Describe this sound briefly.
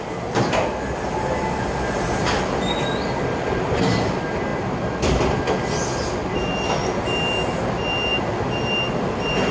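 Forklift work at a loading dock.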